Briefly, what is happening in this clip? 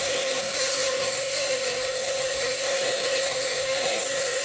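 A mini benchtop table saw's motor running with a steady whine, under the hiss of a vacuum dust extractor, as strips of wood are cut.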